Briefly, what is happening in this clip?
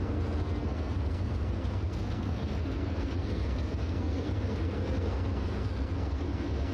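Several dirt late model race cars' 602 crate V8 engines running together, a loud, steady, low rumble with no sharp impacts.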